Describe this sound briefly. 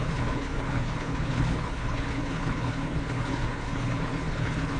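A steady low machine hum.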